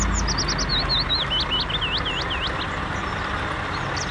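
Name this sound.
truck engine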